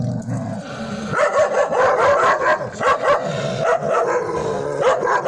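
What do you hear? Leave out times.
Dogs barking, yelping and whining in a loud, excited run.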